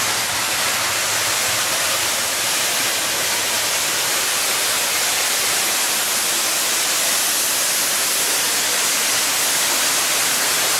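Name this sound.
steam locomotive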